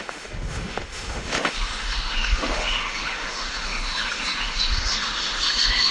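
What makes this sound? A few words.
birds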